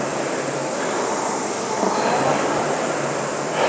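Concept2 indoor rower's air-braked fan flywheel whirring as it is rowed, swelling with each drive at a slow rate of about one stroke every three seconds.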